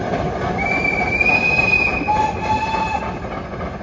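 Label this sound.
steam locomotive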